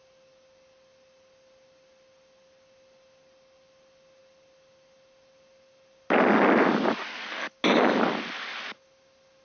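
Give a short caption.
A faint steady electrical tone near 500 Hz in the cockpit intercom recording, with no engine sound coming through.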